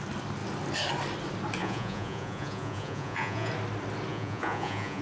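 A steel ladle scooping thick curry out of a steel kadai, clinking against the pan about five times, with short sharp knocks spread a second or so apart over a steady low hum.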